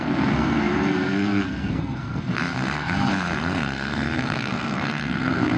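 A pack of motocross bikes accelerating hard off the start gate, engines revving at high throttle with pitches rising and falling together. About two and a half seconds in the sound changes abruptly to bikes racing close by through a corner.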